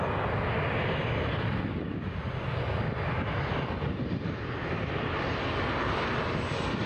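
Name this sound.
jet airliner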